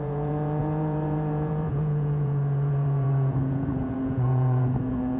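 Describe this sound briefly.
Yamaha Tracer 900 GT's inline three-cylinder engine through a LeoVince aftermarket exhaust, under way on the road. Its pitch climbs slowly under throttle.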